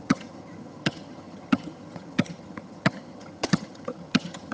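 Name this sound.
clicking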